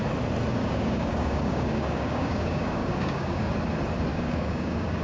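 Steady city street traffic noise, with vehicle engines running at an intersection.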